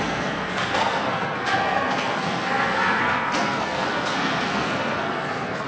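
Ice hockey play echoing around a rink: the steady hiss of skates and indistinct voices, with several sharp clacks of sticks and puck.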